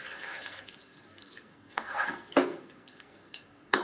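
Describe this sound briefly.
Soy sauce trickling into a pot of rice.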